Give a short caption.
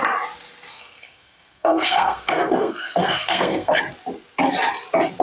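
Wooden spatula stirring and scraping sautéing onions and mushrooms around a nonstick frying pan.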